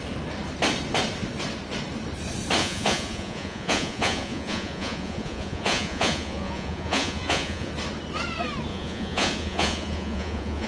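Linke Hofmann Busch passenger coaches of a train rolling past, their wheels clacking over the rail joints in regular double beats about once a second, over a steady low hum.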